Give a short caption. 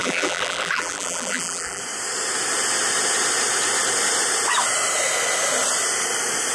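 Handheld hair dryer blowing steadily on its cool setting, with a Shih Tzu puppy's short barks and yaps breaking in now and then.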